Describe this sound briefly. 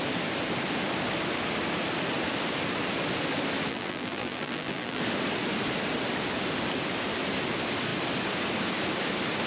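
A waterfall's water rushing, a steady, unchanging hiss-like noise.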